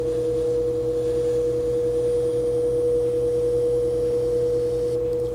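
Electric potter's wheel motor running with a steady whine, which drops in pitch and stops near the end as the wheel is brought to a halt.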